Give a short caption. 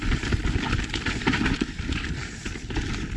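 Yeti mountain bike ridden fast down a dry, loose dirt singletrack: a steady rush of tyre and wind noise, broken by frequent sharp clatters and knocks as the bike goes over bumps and roots.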